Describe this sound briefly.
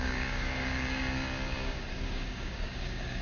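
KTM RC's single-cylinder four-stroke engine and exhaust under way, heard from the rider's seat. The engine note climbs and falls with the throttle, stepping down in pitch at several gear changes.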